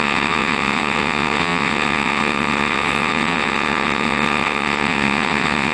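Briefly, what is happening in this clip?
A Lovol backhoe loader's diesel engine running steadily at an even speed, with a thin high whine that comes and goes.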